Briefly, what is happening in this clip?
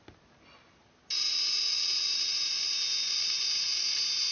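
Small flyback transformer whining loudly with a hissy, high-pitched, multi-tone noise while it drives a discharge through a fluorescent lamp starter.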